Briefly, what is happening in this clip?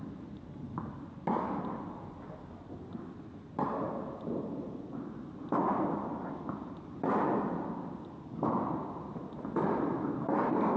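Tennis rally.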